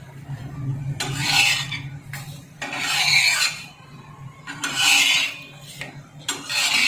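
A flat metal spatula scraping over a spinach paratha on a hot tava, four rasping strokes about every second and a half, over a steady low hum.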